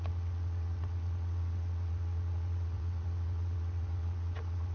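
Steady low electrical hum, like mains hum, over a faint hiss, with two faint clicks: one just after the start and one near the end.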